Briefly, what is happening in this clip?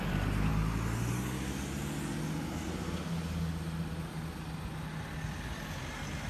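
Piper PA-44-180 Seminole flying overhead.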